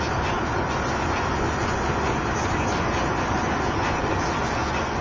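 Steady engine and tyre noise inside a truck's cab cruising at freeway speed.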